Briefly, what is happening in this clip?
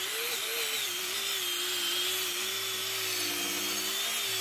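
Electric angle grinder with a wire cup brush running steadily, scouring dirt and rust off an old axe head.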